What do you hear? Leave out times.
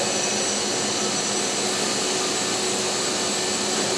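Steady, loud running of shop machinery: an even mechanical noise with several constant hum tones and no breaks or changes.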